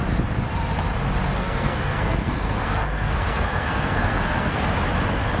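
Steady city street ambience: road traffic running with a low rumble, with no single sound standing out.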